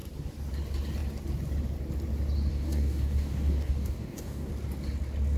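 Wind buffeting and rolling road noise on a handlebar-mounted camera as a city bicycle rides along a paved lane: a steady low rumble that eases briefly about three and a half seconds in, with a couple of faint clicks.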